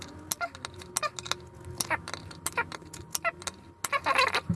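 Torque screwdriver with a T20 bit tightening steel scope-ring screws to 18 inch-pounds: irregular small metallic clicks, a few a second, with a quick, louder cluster about four seconds in.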